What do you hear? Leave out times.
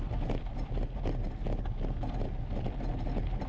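Bicycle rolling over a rough dirt and gravel trail, its tyres and frame giving frequent small rattles and knocks over the bumps, with wind on the microphone as a steady low rumble.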